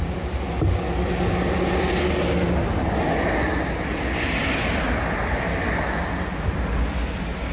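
Diesel freight locomotives running past with a steady low engine rumble, wind buffeting the microphone. A single sharp thump about half a second in.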